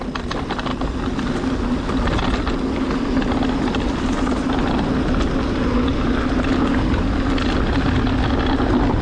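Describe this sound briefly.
Mountain bike rolling fast down a dirt trail.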